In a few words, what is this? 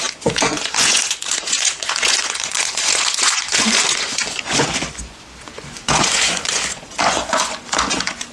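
plastic packaging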